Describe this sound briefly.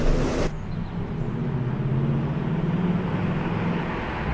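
2020 Ford Mustang Bullitt's 5.0-litre V8 exhaust as the car drives off, its note rising and falling.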